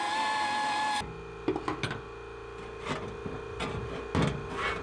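A high-speed power tool whining steadily as it works the rusted steel floor at the spot welds, cutting off about a second in. Then sheet-metal knocks and scraping as a new stamped-steel floor pan is handled and set into place, over a steady low hum.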